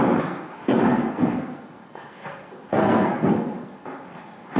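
Guandao (Chinese broad-bladed polearm) hacking into a drywall wall: four heavy blows, at the start, about half a second in, about two and a half seconds in and near the end, each dying away quickly.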